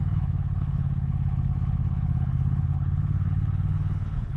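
Triumph Thruxton R's 1200 cc parallel-twin engine running steadily at low revs under way, a low, even engine note.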